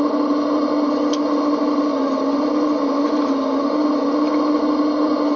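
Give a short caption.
Hydraulic pump of a radio-controlled scale-model Liebherr 956 excavator running with a steady whine that wavers slightly in pitch, as the demolition grab is worked.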